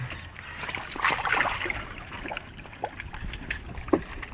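Water splashing and trickling in a fish trap's net pen, with one louder splash a little over a second in and a few small drips and knocks after it.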